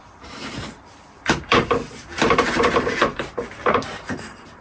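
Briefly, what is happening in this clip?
Plywood panels of a folding board knocking and rubbing as they are pushed together and latched with a wooden block latch, in several bursts of clunks and scrapes.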